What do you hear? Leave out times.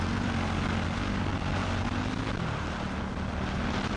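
Motocross bike engine running under load, its pitch rising and falling with the throttle as the bike rides through sand, with wind noise over the microphone.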